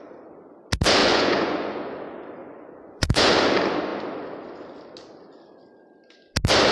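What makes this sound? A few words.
rifle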